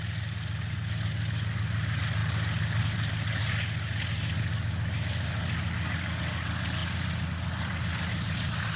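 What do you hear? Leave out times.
Two KiwiRail diesel-electric locomotives hauling a coal train past, their engines running with a steady low drone over the noise of wagon wheels on the rails.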